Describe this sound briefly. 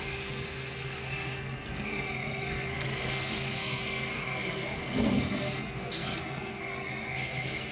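Motor-driven grinding machine running with a steady hum while a sickle blade is ground against it, a continuous grinding hiss over the motor.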